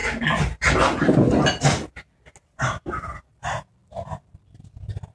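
A Border terrier and a French bulldog play-wrestling, with dense play noise for about two seconds. Then the sound breaks into a few short, separate bursts, like a dog's panting breaths.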